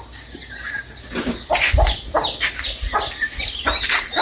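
Chickens clucking, a scatter of short, falling calls, with a dull knock about two seconds in.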